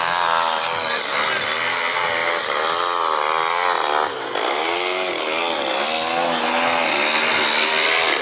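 100cc two-stroke gasoline engine of a large radio-controlled aerobatic model plane, its revs rising and falling again and again as the throttle is worked through a nose-up hover and a low pass, with a short dip in loudness about halfway through.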